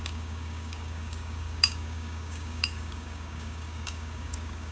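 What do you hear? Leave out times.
Metal spoon clinking and scraping against a bowl of fruit salad: a dozen or so short, sharp clicks at irregular intervals.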